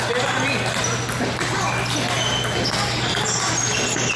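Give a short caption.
Table tennis balls clicking off paddles and tables in rapid, irregular strokes during rallies, several tables at once, over the steady chatter of voices in a large hall.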